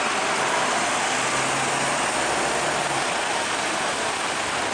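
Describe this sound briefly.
Heavy rain pouring down in a thunderstorm: a steady, loud hiss of rain on the road and surfaces. Under it, city buses' engines and their tyres on the flooded road are faintly heard as they pull away.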